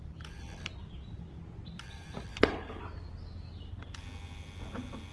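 Transformer soldering gun with a copper wire-loop tip buzzing in short stretches as its trigger is pressed and released, three times, the last held longer. A sharp click about halfway through is the loudest sound.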